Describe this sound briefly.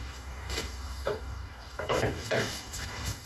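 Sparse wooden knocks and clicks as a freshly turned wooden piece is handled and taken off a stopped wood lathe, from between the spur drive and the tailstock center.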